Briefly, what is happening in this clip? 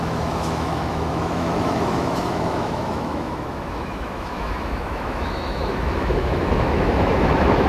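Electric train approaching.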